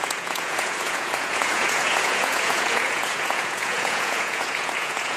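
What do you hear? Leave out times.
Audience applauding.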